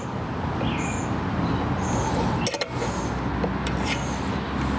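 A motor vehicle running nearby, with engine noise that has grown loud and then holds steady. A short high chirp repeats about once a second, and a few sharp clicks come near the middle.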